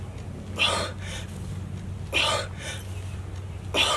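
A man breathing out hard during barbell thrusters at 95 lb: one short, forceful exhale with each rep, three times about a second and a half apart.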